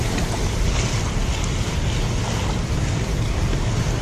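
Wind buffeting the microphone, with choppy water lapping at a seawall underneath; one short click near the start.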